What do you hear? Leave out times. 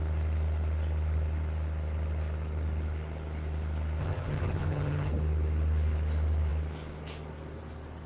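Diesel railcar's engine running as the train pulls away, heard from inside the carriage.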